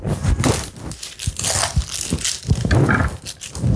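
Chef's knife cutting through a raw onion on a wooden cutting board: a series of irregular crunches and knocks as the blade splits the onion and meets the board.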